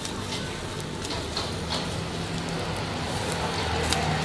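Charcoal grill crackling and sizzling under salt-crusted whole fish, with a few sharp clicks of metal tongs on the fish and grill grate, over a steady low hum.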